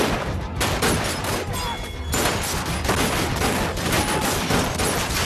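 Sustained film gunfire: many shots fired in rapid succession, with brief lulls.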